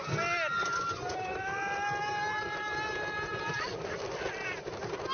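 Roller coaster riders screaming and whooping over heavy wind noise on the microphone, with short cries at first and then one long held scream in the middle.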